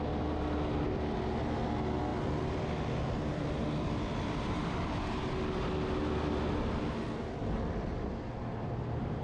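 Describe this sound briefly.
Rooftop commercial HVAC package units running: a steady drone of fans and compressors with several humming tones, the mix of tones changing a few times.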